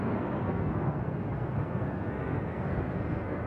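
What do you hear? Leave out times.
Sukhoi Su-35 fighter jet's twin turbofan engines running at high power through a takeoff and flypast.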